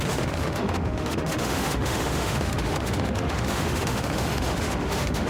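Strong wind buffeting the microphone: a loud, steady rumbling roar.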